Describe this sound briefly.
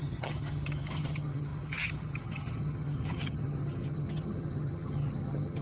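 Steady high-pitched insect chorus of crickets.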